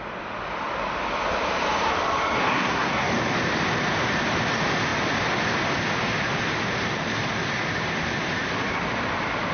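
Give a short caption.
16-car N700-series Shinkansen passing through the station at high speed without stopping.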